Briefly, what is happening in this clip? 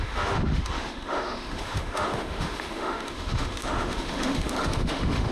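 Mountain bike being ridden over a rough dirt trail, with irregular rattling, clicks and knocks from the bike, over a low rumble of wind on the camera microphone.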